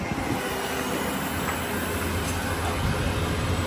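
Heavy NRC rotator wrecker's diesel engine running steadily under load, driving the crane hydraulics as the boom takes up the weight of the truck's front end. The low drone grows a little louder after about three seconds.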